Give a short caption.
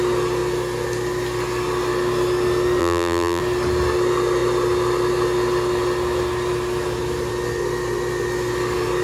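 Bissell SpinWave electric spin mop running with its two heavy scrub pads spinning on a tile floor: a steady motor hum with one held tone.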